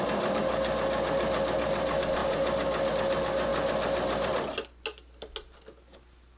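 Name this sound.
sewing machine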